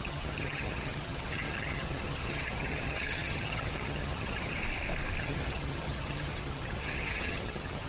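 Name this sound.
kayak paddling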